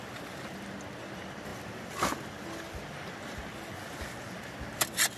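Steady rush of river water, with a small shovel scraping into sand and gravel about two seconds in and twice near the end.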